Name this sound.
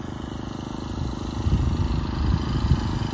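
rototiller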